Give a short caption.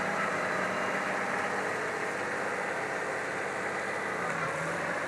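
Kubota B1600 compact tractor's three-cylinder diesel engine running steadily while its rear rotary tiller churns through the soil.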